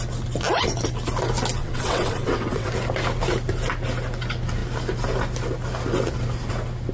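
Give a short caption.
Irregular rustling and crinkling of a cloth bag and paper as a hand rummages inside it.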